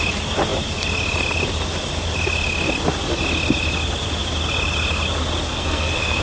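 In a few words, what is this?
cricket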